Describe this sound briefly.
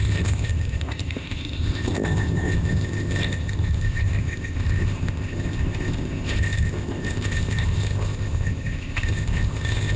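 Mountain bike descending a dirt singletrack: a constant low rumble of wind buffeting the action camera's microphone, mixed with tyre noise on dirt and frequent rattling clicks from the bike over bumps.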